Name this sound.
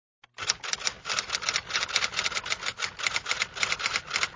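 typewriter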